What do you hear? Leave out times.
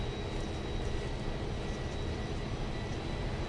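Interior of a moving bus.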